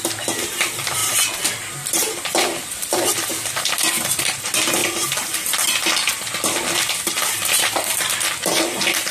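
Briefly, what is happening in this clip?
Irregular light clicks, taps and clinks of kitchen utensils and cookware during cooking.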